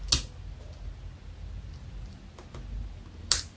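Two short, faint clicks about three seconds apart against near silence: fingertips and nails pressing small paper planner stickers down onto the page.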